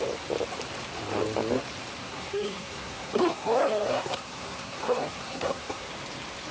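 Low voices talking in short phrases, several spaced bursts, over a steady background hiss.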